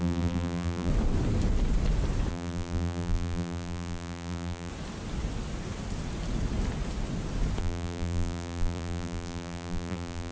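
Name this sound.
thunderstorm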